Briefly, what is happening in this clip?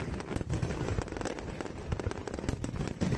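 Aerial fireworks display.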